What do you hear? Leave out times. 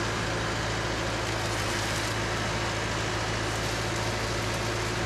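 Tractor engine running at a steady, unchanging speed, heard close up from the operator's seat.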